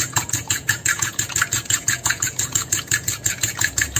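An egg being beaten by hand in a bowl: quick, even clicks of the utensil striking the bowl, about eight strokes a second.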